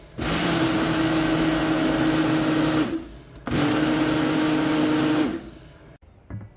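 Ninja personal blender pulsing a liquid mix of milk and eggs. The motor runs loudly in two bursts, about three seconds and then about two seconds, with a short break between them, and winds down near the end.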